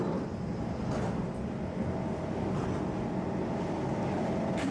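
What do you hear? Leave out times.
SMRT C151 metro train standing at an underground platform, with a steady hum from its running equipment.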